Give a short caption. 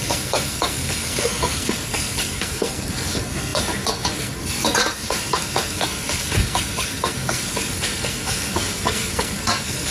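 Metal ladle clanking and scraping against a carbon-steel wok in repeated irregular strokes as egg fried rice is stirred and pressed, over a steady hiss of frying on a high gas flame.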